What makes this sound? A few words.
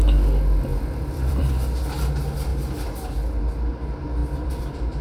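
rumble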